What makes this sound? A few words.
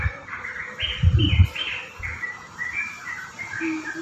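bird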